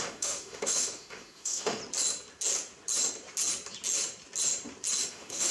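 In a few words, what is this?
ratchet wrench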